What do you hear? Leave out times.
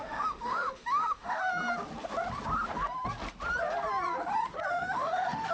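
A litter of seven-week-old Olde English Bulldogge puppies whining and whimpering together: many high, overlapping cries that waver in pitch, with a few short breaks.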